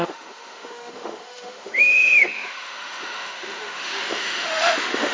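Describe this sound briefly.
Renault Clio Sport rally car's four-cylinder engine revving hard and climbing through the gears as it accelerates on a loose-surfaced road.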